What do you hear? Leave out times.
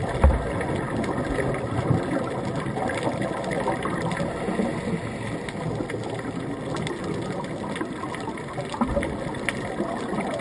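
Muffled underwater sound picked up through a waterproof camera housing.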